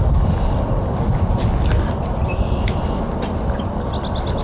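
Outdoor ambience: a low, steady wind rumble on the microphone with a few faint clicks, and a short, rapid bird trill near the end.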